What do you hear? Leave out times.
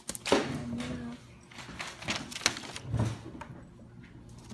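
Hands handling a toy helicopter's box, plastic parts and paper instruction sheet.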